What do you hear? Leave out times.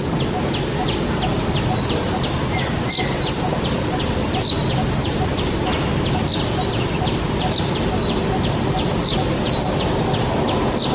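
Outdoor ambience with a steady low rumble.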